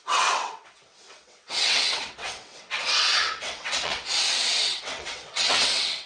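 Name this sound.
breathing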